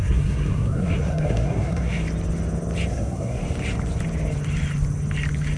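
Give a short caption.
An engine running steadily at a low, even pitch, with faint short chirps or clicks scattered over it.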